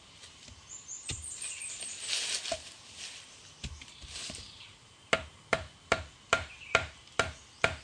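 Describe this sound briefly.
Wood being chopped with a blade.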